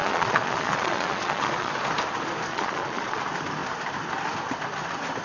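Miniature-railway carriages rolling by, their small wheels clattering and clicking over the track joints and points, slowly getting quieter as the train moves away.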